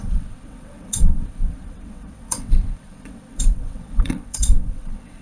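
Computer mouse buttons clicking: about seven short, sharp clicks at irregular intervals, two of them close together near the end.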